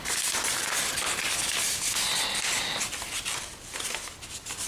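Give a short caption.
A sheet of lined notebook paper rustling and crackling as hands fold it into a paper airplane, with fingers pressing and sliding along the creases.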